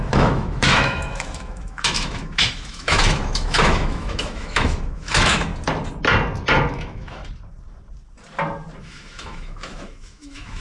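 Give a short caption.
Hammering.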